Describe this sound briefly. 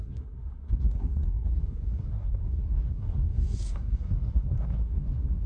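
A vehicle on the move.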